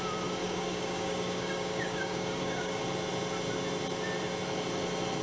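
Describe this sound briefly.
Metal lathe running at a steady speed: an even motor and drive hum made up of several steady tones.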